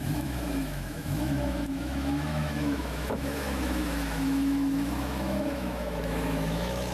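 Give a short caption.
UAZ off-road SUV's engine revving hard as it churns through deep mud. Its pitch climbs and falls.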